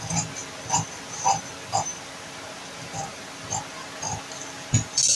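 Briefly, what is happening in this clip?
Tailor's scissors cutting through trouser fabric in a series of short, soft snips.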